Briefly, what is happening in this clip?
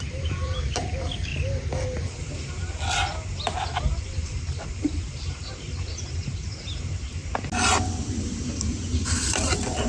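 Intermittent scraping and rubbing, with a few sharp clicks or knocks scattered through it, over a steady low rumble.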